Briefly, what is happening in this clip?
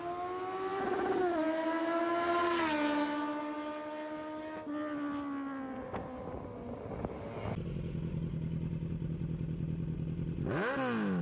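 Kawasaki Z900 inline-four through an Akrapovic slip-on exhaust, revving in rises and falls with two quick throttle blips, each a sharp rise and fall in pitch.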